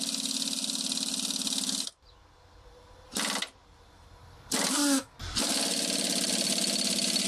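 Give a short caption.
Ingersoll Rand 2131 half-inch pneumatic impact wrench hammering on a stubborn nut in long runs.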